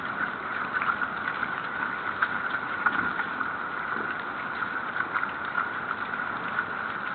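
A herd of wild boar feeding on grain scattered over snow: many small irregular crunches and clicks of chewing and rooting over a steady hiss.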